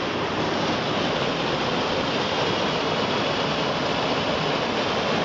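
Mountain stream rushing over rocks and small waterfalls: a steady, even rush of water.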